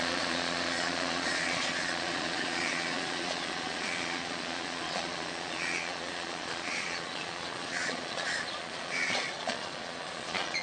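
Intercity passenger train coaches moving slowly past the platform, giving a steady rumble and rolling noise, with crows cawing several times over it, more often toward the end.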